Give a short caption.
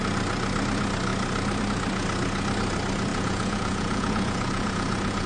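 Steady engine idling: an even low hum with a faint higher whine, unchanging in pitch and level.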